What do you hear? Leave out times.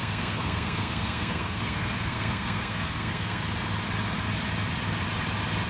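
High-pressure steam lance jetting onto a sandstone wall to strip algae: a steady hiss of the steam jet over the constant low hum of the steam cleaner's engine-driven pump.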